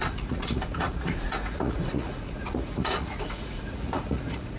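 Irregular small plastic clicks and taps from hands fumbling mains wires into the terminals of a temperature controller's plastic enclosure. The clicks come unevenly, a dozen or so, the sharpest about three and four seconds in.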